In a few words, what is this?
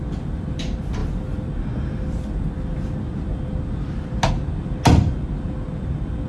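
toilet seat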